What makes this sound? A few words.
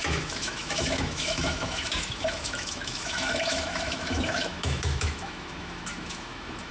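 water and saucepan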